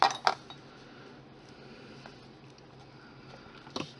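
A small sculpting tool put down on a hard worktable: two sharp clacks close together just after the start, then a few faint ticks and one more click at the very end.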